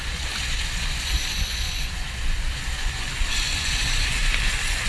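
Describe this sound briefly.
Motorboat underway: a steady, heavy low rumble of engine and water rushing past the hull, with wind buffeting the microphone.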